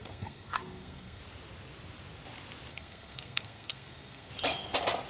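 A few light clicks and taps of small objects being handled, then a brief rustle near the end.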